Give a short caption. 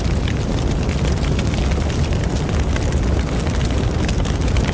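A large fire burning through market kiosks: a loud, steady rumbling roar with constant crackling.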